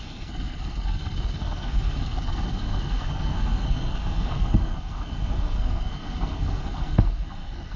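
Motorcycle engine running at a steady cruise while riding along a road, mixed with a heavy, low wind rumble on the microphone.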